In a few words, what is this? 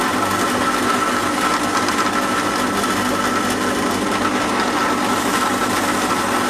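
hand plane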